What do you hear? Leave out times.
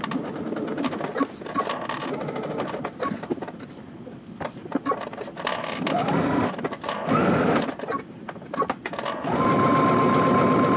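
Electric sewing machine topstitching through layers of denim, running in short start-stop spurts.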